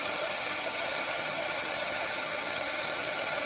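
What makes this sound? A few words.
heat tool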